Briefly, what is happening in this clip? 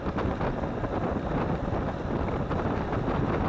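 Wind buffeting the microphone of a bike-mounted camera while riding at speed, with a steady rush of tyre and road noise and scattered small clicks and rattles.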